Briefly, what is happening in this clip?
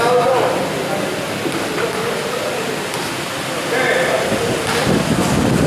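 Spectators' voices chattering and calling out at a basketball game, with a few sharp knocks.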